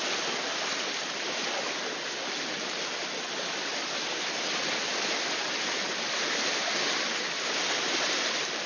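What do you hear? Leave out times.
Steady rushing noise, like ocean surf or hiss, with only slight slow swells in level.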